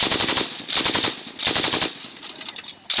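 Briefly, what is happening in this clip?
Machine gun firing in short bursts of about five rounds each.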